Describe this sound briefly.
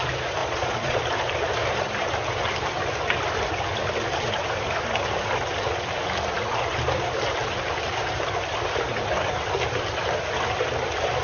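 Steady, unbroken running-water sound like a babbling stream, serving as the masking bed of a subliminal audio program.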